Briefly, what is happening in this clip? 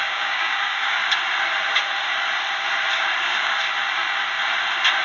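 Sound decoder of an H0 model Renfe 269 electric locomotive playing its standing sound through the model's small loudspeaker: a steady hiss.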